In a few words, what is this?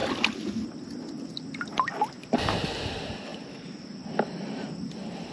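wading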